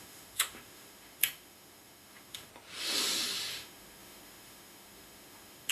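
A man tasting a mouthful of stout: two sharp lip smacks about half a second and one and a half seconds in, then a long breath out lasting about a second, and another smack just before he speaks.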